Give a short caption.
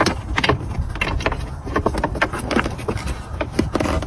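Wiring harness and plastic connectors being pushed and worked through a gap behind a truck's dashboard by hand: faint, scattered clicks and rustles, irregular throughout.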